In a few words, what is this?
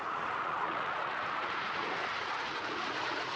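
jet engine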